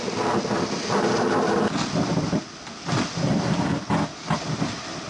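Loose-fill cellulose insulation blowing out of a corrugated hose: a loud rushing noise with irregular knocks as the material passes through. The rushing eases off about two seconds in, leaving quieter air noise and sharp separate knocks.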